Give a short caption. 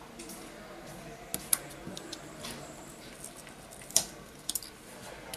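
Sparse clicks, taps and scrapes of a Xiaomi Redmi S2 smartphone being taken apart by hand, its small metal and plastic parts and tweezers knocking against each other and the repair mat. Three louder clatters stand out, spread through the stretch.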